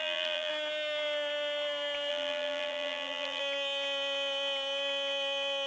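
A radio football commentator's long goal cry, one 'gol' held as a single loud, unbroken note that slowly sinks a little in pitch, calling a goal just scored.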